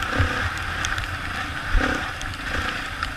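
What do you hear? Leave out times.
Enduro motorcycle engine running under load on a rough dirt trail.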